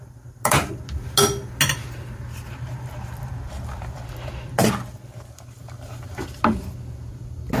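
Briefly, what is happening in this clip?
A spatula stirring and scraping a thick fruit-cake batter against the side of a metal pot: scattered scrapes and knocks.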